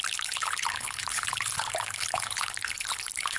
Largentière, France - Small stream
In an underground silver mine, a small stream in a sloping tunel.